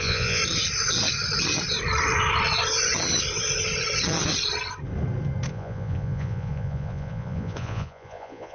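Handheld angle grinder grinding on a steel tube frame, most likely dressing a fresh weld: a loud, harsh hiss for about five seconds that stops abruptly, leaving a much quieter low rumble with a few light clicks.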